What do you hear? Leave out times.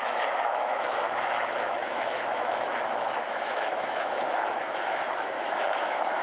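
Puma helicopter flying low past.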